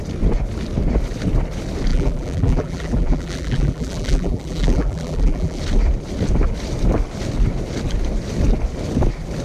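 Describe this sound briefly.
Heavy wind noise on the microphone of a camera carried on a running horse.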